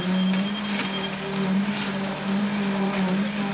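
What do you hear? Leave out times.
Electric poker vibrator running in wet concrete during a slab pour: a loud, steady hum whose pitch dips slightly now and then as the poker works through the mix.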